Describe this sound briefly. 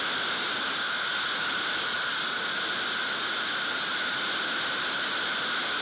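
Loud, steady rush of airflow over a camera mounted on the back of a Nimbus-2 glider's fuselage, in flight with the tail brake parachute deployed. It is an even hiss with a constant whistling edge and does not change.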